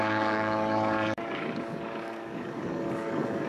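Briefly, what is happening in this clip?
Gyroplane's propeller engine droning steadily overhead.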